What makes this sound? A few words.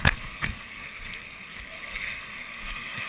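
surf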